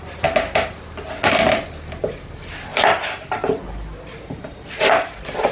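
Kitchen knife slicing through an onion and knocking on a cutting board, a few separate cuts at uneven intervals.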